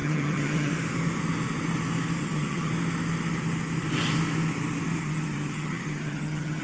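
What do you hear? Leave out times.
A motor grader's diesel engine runs steadily as the machine drives away down a dirt track. The sound fades gradually as it goes.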